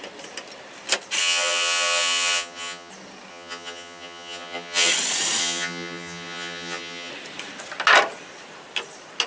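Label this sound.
drill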